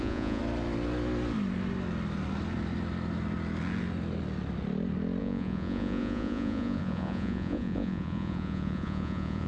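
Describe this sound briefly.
Motocross bike's engine heard close up from the onboard camera, running at low speed with the throttle rising and falling, with a few sharp knocks along the way.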